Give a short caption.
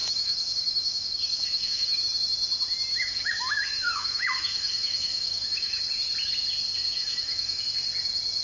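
Forest birds calling over a steady high-pitched drone of insects.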